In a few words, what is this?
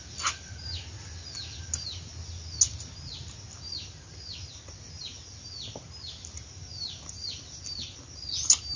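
bird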